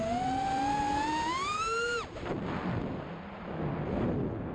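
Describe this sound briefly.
FPV quadcopter's electric motors whining, their pitch climbing steadily with throttle.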